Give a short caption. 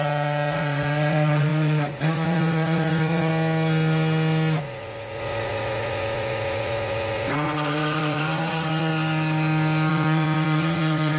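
Handheld power tool cutting the steel wing-mount bracket at its marked trim lines. It runs in three stretches with two short pauses, each starting with a quick rising whine before settling into a steady buzzing drone.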